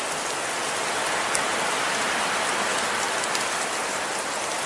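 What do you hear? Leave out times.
Steady soft hiss of falling precipitation with faint scattered ticks, like wet snow and sleet pattering down.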